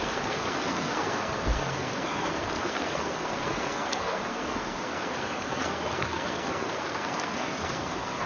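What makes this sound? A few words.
river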